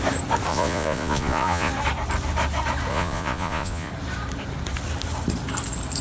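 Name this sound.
dog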